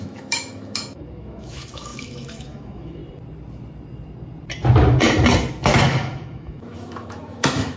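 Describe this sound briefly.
A metal spoon clinks and scrapes against a pressure cooker pot as beef is mixed with spices, in quick sharp clicks.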